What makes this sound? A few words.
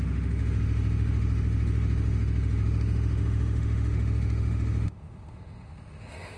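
vehicle engine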